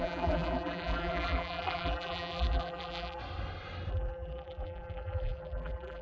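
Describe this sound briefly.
KingTech K-210 G4+ model turbine engine of a BDX RC jet whining as the jet makes a fast pass.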